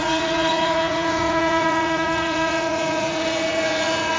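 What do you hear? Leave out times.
Model gyrocopter's motor and propeller flying overhead.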